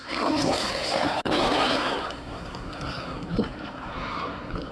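Water splashing and sloshing as a hooked pike thrashes at the surface while it is drawn into the landing net, with a sharp knock about a second in.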